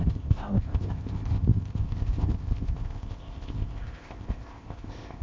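Hooves of several horses clopping on a dirt track as they pass, with people talking over them.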